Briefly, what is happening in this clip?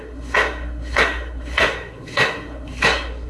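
Kitchen knife chopping peeled cucumber into chunks on a cutting board.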